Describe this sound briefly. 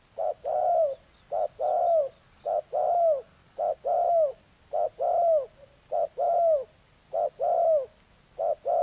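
Spotted doves cooing.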